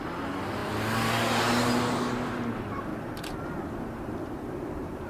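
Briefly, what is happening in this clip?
A motor vehicle passes.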